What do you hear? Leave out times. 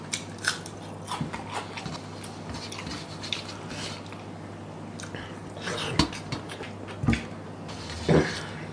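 A person eating fried rice by hand: quiet chewing and mouth sounds, with scattered small clicks as fingers work the rice on a metal plate.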